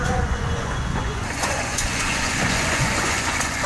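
A steady low rumble of a running engine or machine, with a few faint clicks and knocks over it.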